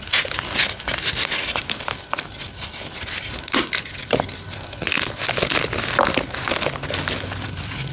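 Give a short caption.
Blocks of dyed gym chalk crushed and crumbled by hand: a gritty crumbling of powder broken by irregular sharp snaps and crunches as pieces break apart.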